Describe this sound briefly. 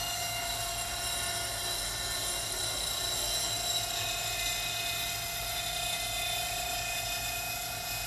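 Slitting saw blade in a CNC machining centre's spindle cutting dry through 6082 aluminium to part off the workpiece: a steady high-pitched cutting whine with several held tones.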